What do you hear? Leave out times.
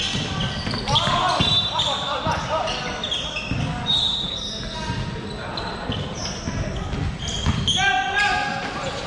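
Indoor basketball game in a large echoing hall: players calling out to each other over a basketball dribbling and bouncing on the hardwood court.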